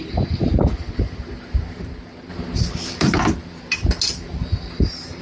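Handling noises: irregular knocks, rumbles and rustling as someone moves about on cardboard and handles the phone, with a sharp click about three seconds in and a few more shortly after.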